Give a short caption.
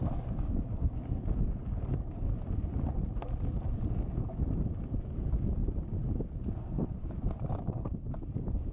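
Wind rushing over the microphone of a camera riding on a mountain bike. The bike rattles, and the tyres clatter over a rough dirt trail, with frequent sharp knocks from bumps.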